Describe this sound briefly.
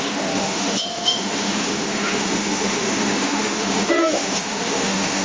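Hot oil sizzling loudly and steadily as sliced okra shallow-fries and chopped onions fry in the pans.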